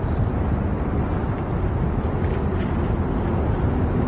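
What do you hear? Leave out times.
Steady rumble of road traffic crossing the concrete highway bridge overhead, heaviest in the low end.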